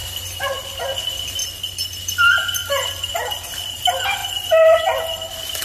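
Beagles baying and yipping in a scattered string of short calls, the loudest about four and a half seconds in: hounds giving voice as they trail a rabbit.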